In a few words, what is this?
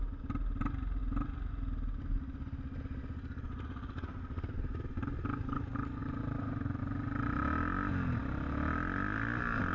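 ATV engine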